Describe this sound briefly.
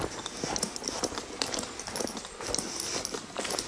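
Footsteps of a person walking on an earth-and-gravel path, a steady run of short, uneven scuffing steps.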